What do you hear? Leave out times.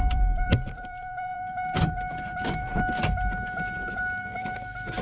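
Inside a stopped SUV.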